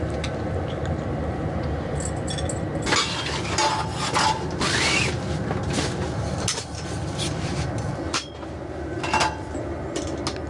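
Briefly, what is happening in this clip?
Wooden folding camp table being unfolded and set up, a series of sharp knocks and clatters.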